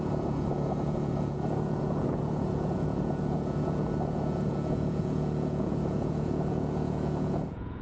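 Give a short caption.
Yamaha Grizzly 700 ATV's single-cylinder engine running steadily while riding along a gravel forest road.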